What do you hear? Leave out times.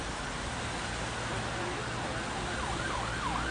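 Emergency vehicle siren in fast yelp mode.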